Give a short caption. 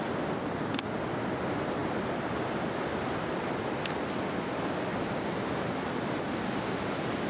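Surf breaking on a sandy beach: a steady, even rush of waves.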